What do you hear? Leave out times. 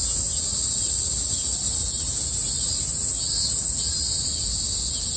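Dense chorus of cicadas, a steady high-pitched drone, with a pulsing call joining in the latter half.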